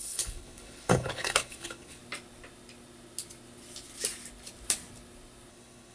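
A few faint, scattered clicks and taps of small hard objects being handled, with one louder knock about a second in.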